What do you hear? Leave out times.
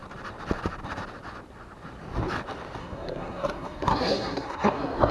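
Soft scratching and rustling of hands working in a landing net's mesh around a landed trout, with scattered light clicks.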